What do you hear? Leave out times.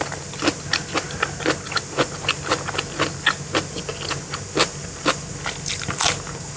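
Close-miked eating sounds: a person biting and chewing crunchy food.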